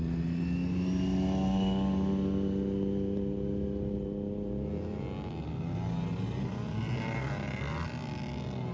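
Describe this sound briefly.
Motorcycle engine held at steady revs through long wheelies. The note sags and climbs back up a couple of times as the throttle is eased and reopened.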